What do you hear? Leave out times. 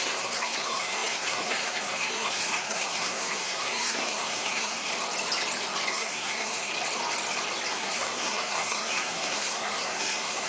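Steady splashing and bubbling of aquarium water, from the tank's filter return and air-driven sponge filter.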